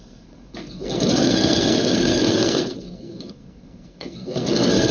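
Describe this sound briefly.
Computerized domestic sewing machine stitching a seam.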